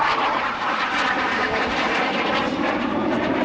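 BAE Hawk 127 jet trainer's Rolls-Royce Turbomeca Adour turbofan roaring steadily as the jet flies past with its speed wound up, the sound falling in pitch as it goes by.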